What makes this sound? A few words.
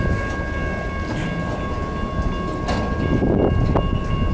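freight train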